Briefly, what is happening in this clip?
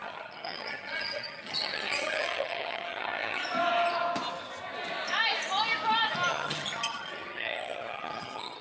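Dodgeballs thudding on a hardwood gym floor and against players.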